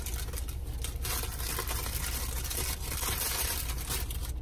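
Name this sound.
paper wrapper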